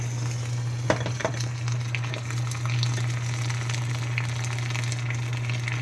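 Immersion electrode boiler heating a glass of water on 120-volt household power, the 240-volt heater running at reduced power: the water sizzles and crackles with bubbles, with a few sharper crackles about a second in, over a steady low electrical hum.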